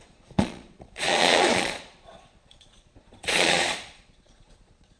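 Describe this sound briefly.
A knock.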